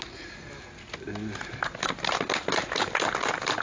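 A small group of people clapping, sparse and irregular, beginning about halfway through.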